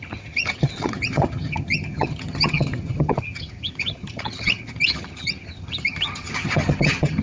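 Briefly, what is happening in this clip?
A silkie hen and her silkie chicks: the chicks peep in quick short notes while the hen clucks softly.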